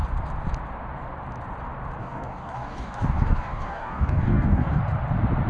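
Low, uneven thuds and rumble, getting stronger from about three seconds in.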